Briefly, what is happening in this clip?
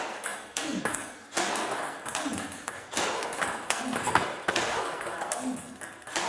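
A table tennis drill against a ball-feeding robot: repeated sharp clicks of the plastic ball at an even pace, as it strikes the Victas ZX-Gear blade and bounces on the table. The robot is feeding underspin balls.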